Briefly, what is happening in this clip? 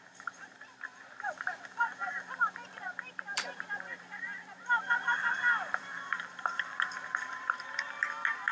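Distant spectators' voices and shouts at a track meet during a sprint relay.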